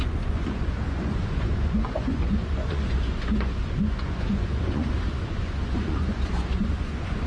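Wind buffeting the camera's microphone, a steady low rumble, with a few faint light knocks scattered through it.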